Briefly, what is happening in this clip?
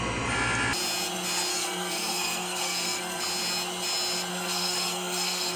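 Taft-Peirce surface grinder grinding a steel vise jaw: a steady motor and spindle hum with the grinding noise rising and falling in a regular rhythm as the table carries the jaw back and forth under the wheel.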